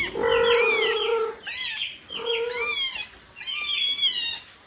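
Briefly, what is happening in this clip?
A kitten meowing over and over in high, rising-and-falling calls.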